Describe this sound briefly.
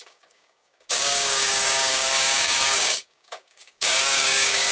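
Electric sheet-metal shears cutting steel sheet.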